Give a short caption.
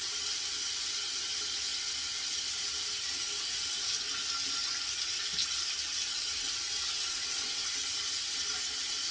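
Steady hiss of water running from a tap. Now and then comes a faint short scrape of a safety razor on a lathered scalp.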